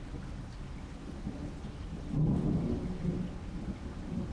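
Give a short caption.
Steady rain with thunder.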